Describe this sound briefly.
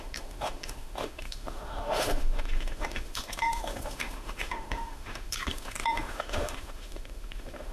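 Close-miked chewing and crunching of chicken offal in phở, mouth sounds and many small smacks.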